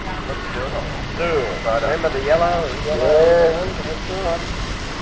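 A group of people talking at a distance, with several faint voices overlapping, over a steady low background noise.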